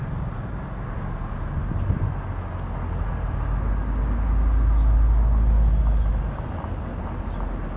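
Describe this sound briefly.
Road traffic on the road alongside.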